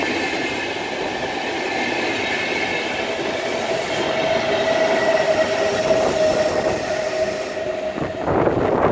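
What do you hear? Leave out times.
A double-deck intercity train pushed by a VR Sr2 electric locomotive passing close by, its wheels clattering over the rail joints with a high squealing whine from the carriages.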